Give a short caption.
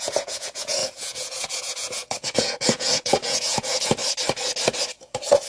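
White paper cups rubbed and scraped against each other in quick back-and-forth strokes, a dry scratchy rubbing broken by a few short pauses. A few sharper taps stand out.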